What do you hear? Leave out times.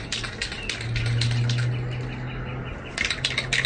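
Aerosol spray paint can being shaken.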